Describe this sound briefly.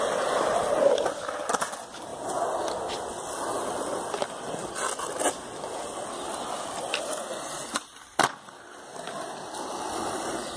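Skateboard wheels rolling over concrete, a continuous gritty rumble that swells and fades as the board passes, broken several times by sharp clacks of the board striking the ground.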